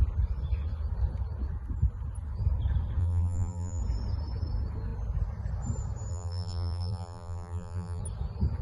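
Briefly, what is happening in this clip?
Wild birds singing: many short, high whistled notes repeating throughout, over a steady low rumble.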